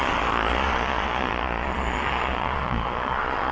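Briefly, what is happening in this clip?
Street traffic noise from a passing vehicle, a steady rushing that fades slowly away.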